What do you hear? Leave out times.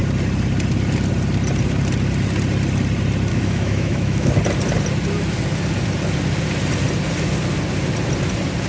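A vehicle's engine and road noise drone steadily at driving speed, heard from inside the cab, with heavy rain beating on the windshield as the wipers sweep.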